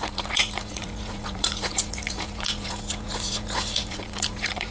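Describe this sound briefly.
Close-miked chewing and gnawing of pork on the bone.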